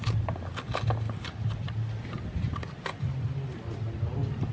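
Metal spoon scraping seeds and pulp out of a halved pumpkin: a quick string of short scrapes and clicks, over a steady low hum.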